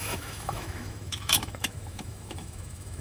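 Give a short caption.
A few faint metallic clicks and clinks as a steel hydraulic fitting is handled and threaded by hand into the load sense port of a tractor's power beyond block.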